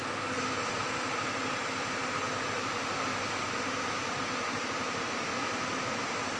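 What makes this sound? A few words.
ventilation fan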